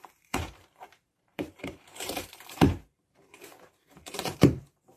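Cardboard box crinkling and scraping as a cat moves about inside it: scattered short rustles and knocks, the loudest about three seconds in and again near the end.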